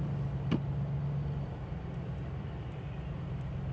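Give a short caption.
An engine idling with a steady low hum.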